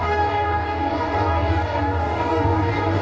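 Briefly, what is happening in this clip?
EMD WDG-4 diesel locomotive sounding its multi-tone horn as it passes at speed: two long blasts.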